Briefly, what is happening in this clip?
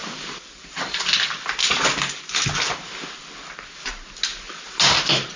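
Irregular knocks, thuds and scuffs of someone walking and handling things in an empty room.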